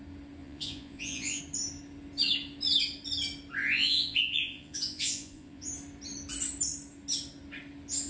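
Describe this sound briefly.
Caged songbird singing in three long runs of quick, varied chirps and whistles, with pauses between them. A steady low hum runs underneath.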